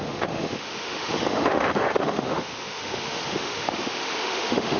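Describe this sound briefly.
Hurricane-force wind rushing through trees in gusts, swelling and easing.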